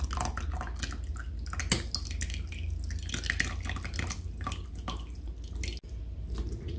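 Cooked apple pieces and their juice poured from a stainless pan into a mesh strainer, with the liquid splashing and dripping through into a glass measuring cup and soft fruit squishing, plus a single sharp tap a little over one and a half seconds in.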